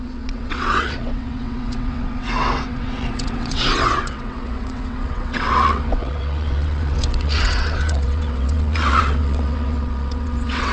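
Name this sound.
breathing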